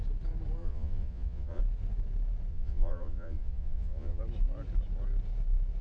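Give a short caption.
Steady low rumble of a car's engine and tyres heard inside the cabin while driving on a snow-covered road, with indistinct voices now and then.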